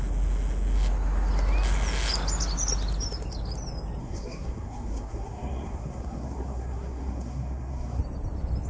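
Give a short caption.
Small birds chirping and singing in short repeated phrases over a steady low rumble.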